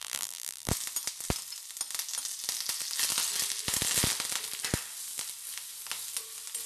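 Shallots, curry leaves and crushed red chilli sizzling as they hit hot oil in a kadai, loudest as they go in and then a steady frying hiss while they are stirred. A steel spoon knocks sharply against the plate and pan several times.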